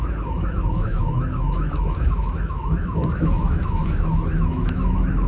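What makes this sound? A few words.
siren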